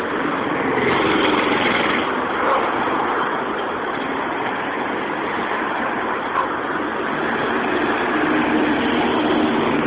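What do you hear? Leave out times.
Steady road and engine noise of a moving taxi, heard from inside, swelling and easing as it drives along.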